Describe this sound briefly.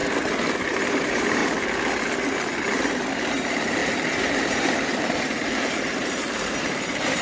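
Horse-drawn sickle-bar mowing machine cutting grass: a loud, steady mechanical clatter from the reciprocating cutter knife and its gearing as the team pulls it along.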